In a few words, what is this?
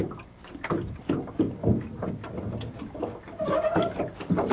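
boat hull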